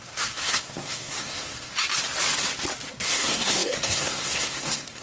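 Tissue paper rustling and crinkling in several irregular bursts as it is pulled open and unwrapped from a packed box.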